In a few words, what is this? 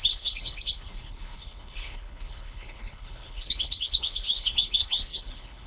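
songbird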